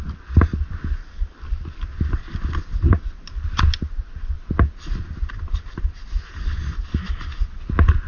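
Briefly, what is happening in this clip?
Skis sliding and scraping over uneven snow, with wind buffeting the action camera's microphone as a steady low rumble.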